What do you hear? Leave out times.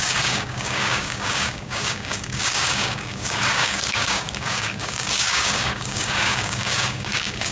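Dry sand-and-cement mix crunching and crumbling as fingers press, squeeze and rub through it.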